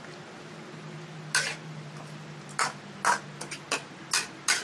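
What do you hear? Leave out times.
A spatula clinking and knocking against a steel wok as water spinach and beef are stir-fried.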